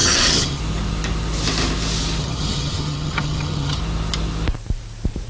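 Low electrical hum with a brief hiss under half a second in and a few scattered clicks, on a lo-fi home cassette recording. The hum cuts off suddenly about four and a half seconds in, followed by a few soft knocks.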